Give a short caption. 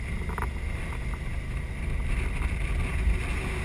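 Adventure motorcycle engine running at road speed with wind rushing over the microphone.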